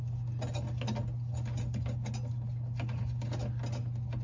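Plastic pivot-rod nut on a pop-up sink drain being unscrewed by hand: light, irregular clicks and scratches of the threads and fingers, over a steady low hum.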